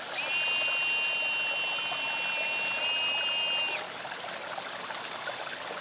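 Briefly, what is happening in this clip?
Water trickling steadily into a garden pond.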